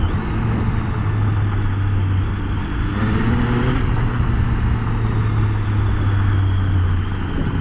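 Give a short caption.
Triumph Tiger 800 motorcycle's three-cylinder engine running under way, with wind noise over the camera's microphone. The engine pitch rises and falls several times with throttle and gear changes.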